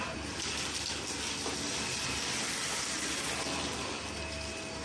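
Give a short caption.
Dyson Ball Animal upright vacuum cleaner running steadily while sucking up loose dirt from a carpet, with a faint high whine and scattered ticks of debris rattling up through it.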